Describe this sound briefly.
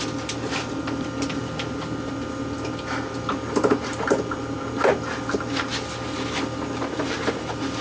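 A handful of sharp clicks and light knocks from an Akita puppy nosing and pawing at tin pails and a plastic bowl during a scent search.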